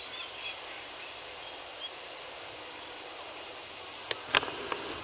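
Steady high hiss with a few faint bird chirps early on; from about four seconds in, several short sharp clicks and scuffs of footsteps as a person and two dogs set off walking on a sandy dirt path.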